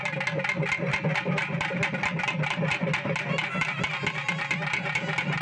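Festival drums beating fast and evenly, about six or seven strokes a second, over a sustained droning tone.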